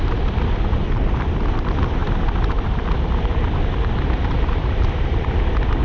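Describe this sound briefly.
Heavy wind noise on the camera microphone as a loaded touring bicycle rolls along a lane. It is a steady, loud rushing, mostly low in pitch, with small scattered ticks from the road surface and the bike.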